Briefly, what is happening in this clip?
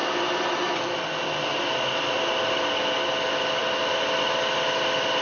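Colchester Triumph 2000 centre lathe running: a steady mechanical hum with whining tones from the headstock gearing, the mix of tones changing a few times.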